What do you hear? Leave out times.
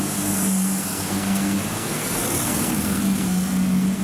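Slow city traffic: car and bus engines idling and creeping along, with a steady low engine drone. The sound breaks off and changes abruptly a few times.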